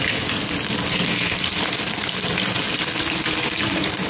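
Breadcrumb-coated potato cutlets sizzling as they shallow-fry in hot oil in a stainless steel pan, a steady hiss full of small crackles.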